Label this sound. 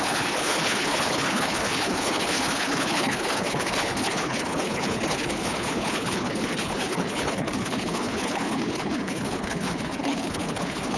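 firecrackers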